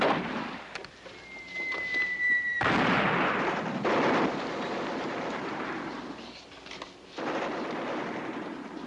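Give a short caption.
Machine-gun and rifle fire from a TV war-drama soundtrack, coming in long bursts with short lulls.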